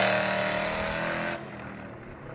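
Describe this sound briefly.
Sports car engine running hard under throttle.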